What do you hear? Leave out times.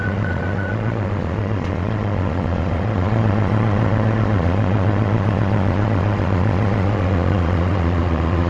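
Steady loud drone of ship's engine-room machinery: a deep hum over a dense mechanical rumble.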